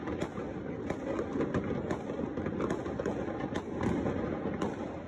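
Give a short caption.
Many fireworks going off at once: a constant rumbling haze of bursts, cut through by frequent sharp bangs and crackles.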